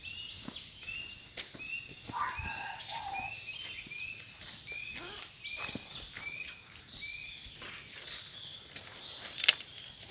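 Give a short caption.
Forest ambience.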